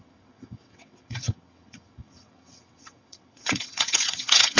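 Wrapper of a trading card pack being torn open: a crinkling, crackling tear starts near the end and peaks in one sharp snap. Before it come a few faint clicks of cards being handled.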